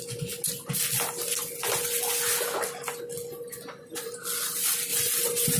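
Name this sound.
ambience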